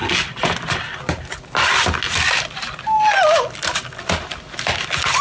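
Plastic and cardboard toy packaging crinkling and rustling with scattered clicks as a child handles it and tries to open it. Two short squeaky voice sounds from the child, one about halfway and one near the end.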